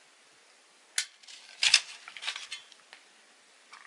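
A few light clicks and taps from handling small parts on a workbench: one sharp click about a second in, a louder cluster near two seconds, then faint rustling and a last soft tick near the end.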